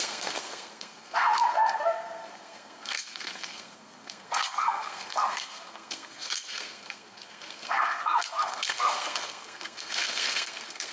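Dogs barking in three short bouts a few seconds apart, mixed with sharp snaps of long-handled Sandvik loppers cutting through saplings and brush.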